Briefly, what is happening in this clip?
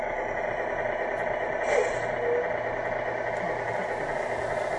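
Tamiya radio-controlled semi truck driving, with a steady, finely pulsing engine-like running sound.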